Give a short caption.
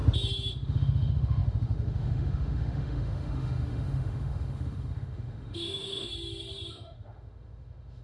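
A motorcycle engine running close by, a steady low chugging.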